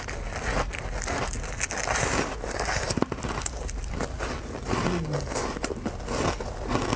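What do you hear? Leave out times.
Powdery, frost-covered frozen ice being bitten and chewed.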